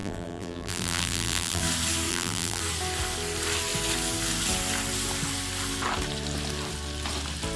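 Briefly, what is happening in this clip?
Diced pork fat sizzling as it lands in a hot wok and starts to fry.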